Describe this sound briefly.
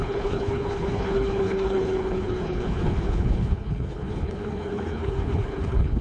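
Gyroor Urban Max C1 electric scooter being ridden: its motor gives a steady whine over wind buffeting the microphone and road rumble.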